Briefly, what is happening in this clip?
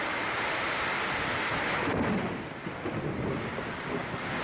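Heavy rain pouring down in an intense thunderstorm, a dense steady hiss with irregular low rumbles from thunder and gusting wind.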